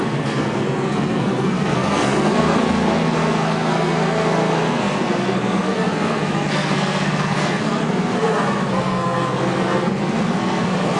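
Yale forklift running as it drives and works its mast, a steady machine hum with a whine that glides up and down a couple of times in the middle as the forks are raised and tilted.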